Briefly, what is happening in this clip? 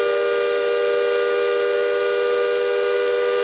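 A river steamboat's steam whistle blows one long blast over a hiss of escaping steam. It sounds a chord of several notes.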